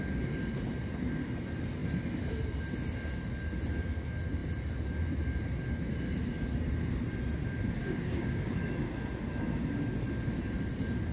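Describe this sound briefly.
Freight train passing.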